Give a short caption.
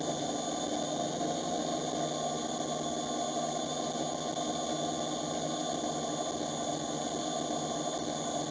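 Multirotor drone's motors and propellers whining steadily.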